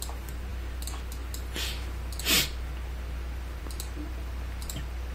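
Computer mouse clicking now and then, a handful of sharp, scattered clicks over a steady low electrical hum. A short breath-like sound comes about halfway through and is the loudest thing.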